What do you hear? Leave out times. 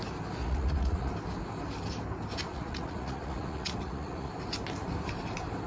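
Hands handling a small plastic part of a manual toy BB gun.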